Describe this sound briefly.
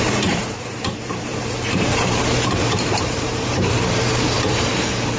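Dunham #1 thermostatic steam trap cycling open and discharging condensate and steam from its outlet into a sink with a hissing, sputtering rush.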